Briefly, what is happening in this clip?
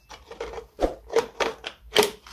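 Pine cones and thin clear plastic cups handled on a workbench: irregular clicks, taps and rustles of plastic and cone scales.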